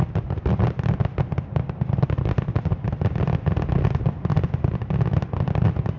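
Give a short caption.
Aerial fireworks shells bursting in rapid, near-continuous succession, a dense barrage of bangs and crackles over a low rumble.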